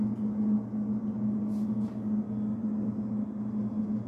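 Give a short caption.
A steady low machine hum.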